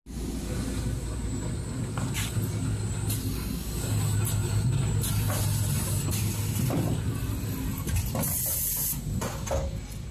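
XY GU 27B double-head napkin bag packing machine running: a steady low mechanical hum with scattered clacks and short hisses, and a loud hiss lasting about a second near the end.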